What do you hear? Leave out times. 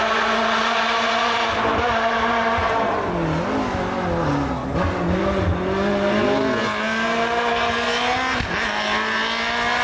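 Rally car engines revving hard on a stage, the note climbing and dropping again and again with gear changes and lifts.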